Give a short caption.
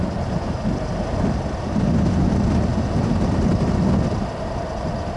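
Honda CB500X's parallel-twin engine running steadily while the bike is ridden along the road, with wind rushing over the helmet-mounted camera.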